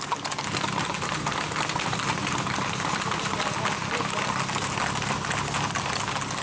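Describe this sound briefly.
Hooves of several gaited horses singlefooting on a paved road.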